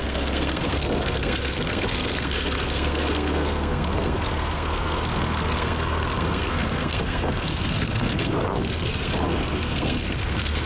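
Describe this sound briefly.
Motor scooter running steadily while being ridden: a constant low engine drone mixed with wind rushing over the microphone.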